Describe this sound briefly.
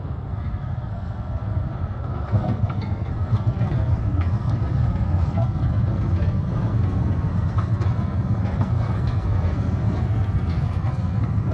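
Düsseldorf tram passing close by: a steady rolling rumble with a run of clicks from the wheels on the track.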